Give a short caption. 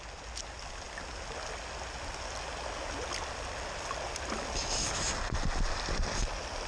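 Water trickling and lapping around a kayak on a lake.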